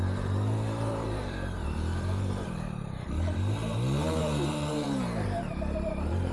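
Hero Splendor motorcycle's single-cylinder four-stroke engine revving in repeated swells, rising and falling in pitch about three times. The rider is working the bike to pull it out of a muddy, waterlogged track.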